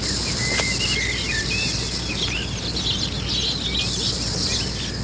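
Background ambience of insects trilling steadily, with many short chirps scattered through it.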